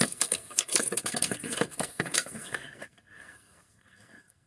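Handling noise in a car's engine bay: a dense run of sharp clicks and scraping for about two and a half seconds, then softer scattered rustling.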